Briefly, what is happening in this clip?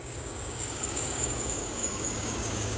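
Turboprop airliners.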